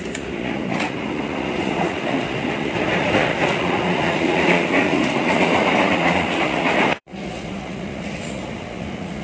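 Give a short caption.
Running noise heard inside a moving passenger train coach: a steady rumble of wheels on rails with a low hum and a few sharp clicks.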